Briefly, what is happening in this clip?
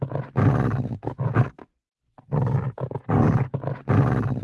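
Agitated dog growling.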